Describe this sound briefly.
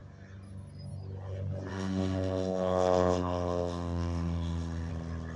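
Piper PA-24-250 Comanche's six-cylinder Lycoming engine and propeller at full takeoff power.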